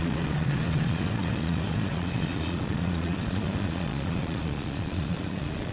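A train rumbling along the rails: a steady low rumble that slowly fades.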